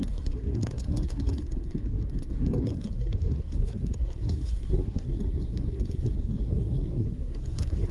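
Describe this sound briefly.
Mountain bike riding fast down a dirt trail: a continuous rumble of tyres on dirt and wind on the microphone, with frequent clicks and rattles from the bike over bumps.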